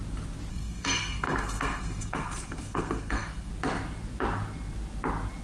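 Metal spoon clinking against a ceramic bowl while stirring cake batter: about a dozen short, irregular clinks, roughly two a second, starting about a second in.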